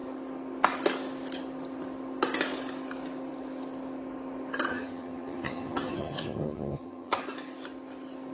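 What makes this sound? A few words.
spoon and pan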